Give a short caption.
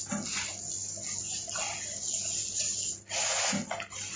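Hands rubbing butter into flour and mixing a crumbly biscuit dough in a plastic bowl.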